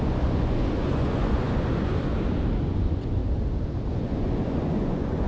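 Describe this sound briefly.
Ocean surf breaking and foamy wash rushing over the sand, steady throughout, with strong wind buffeting the microphone.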